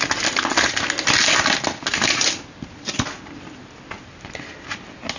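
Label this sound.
card pack wrapper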